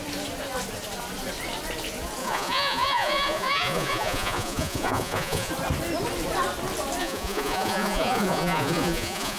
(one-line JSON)
{"title": "Crete, Samaria Gorge, rest area - hikers resting", "date": "2012-09-29 13:01:00", "description": "active place, lots of hikers resting, having lunch, kids playing, a hornet trapped in a plastic bottle.", "latitude": "35.29", "longitude": "23.96", "altitude": "341", "timezone": "Europe/Athens"}